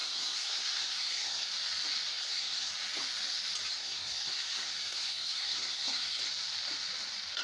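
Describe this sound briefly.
Chopped taro leaves and pieces of fried egg sizzling steadily in a karai as the water cooks off.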